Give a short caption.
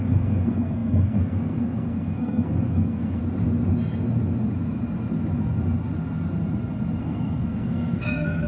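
Tram running, heard from inside the car.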